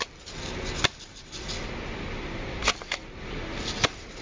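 Airsoft guns firing: sharp, irregularly spaced snaps, several coming in quick pairs.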